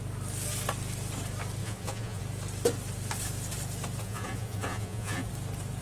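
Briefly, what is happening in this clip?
Knife dicing a tomato on a wooden cutting board: irregular sharp knocks of the blade against the board, over a steady low hum.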